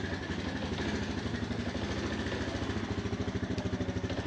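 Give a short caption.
Honda Foreman 450 ATV's single-cylinder engine starting up and running steadily.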